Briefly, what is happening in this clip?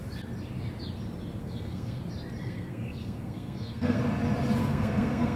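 A spatula scraping and clinking against a pan while stirring a dry, crumbly spiced potato filling, with a few sharp clicks and faint bird chirps behind.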